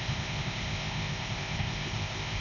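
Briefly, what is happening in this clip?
Cessna 172 in cruise flight, heard from outside the aircraft: a steady low drone of its engine and propeller under an even hiss of wind, without change.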